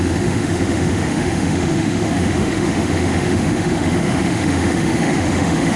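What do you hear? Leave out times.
Kubota DC-93 combine harvester's diesel engine and threshing works running steadily as it cuts rice in a waterlogged paddy, an even low drone.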